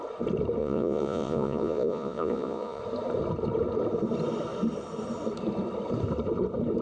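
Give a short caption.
Scuba divers breathing through their regulators, heard underwater.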